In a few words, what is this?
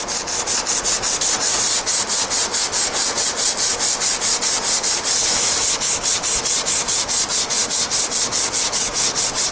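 sandpaper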